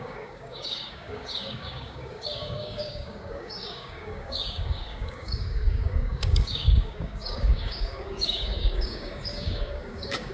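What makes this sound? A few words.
bird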